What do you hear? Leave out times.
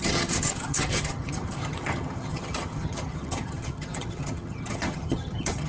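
Stiff reinforced-polyethylene pond liner crackling and rustling as it is pulled and pressed into the pond's contours.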